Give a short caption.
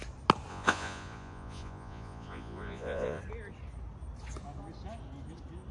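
Pickleball rally.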